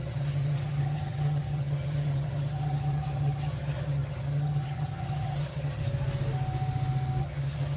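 Long coal train's wagons rolling past with a steady, loud low rumble. Over it, the level crossing's warning alarm alternates between two tones, each held about a second.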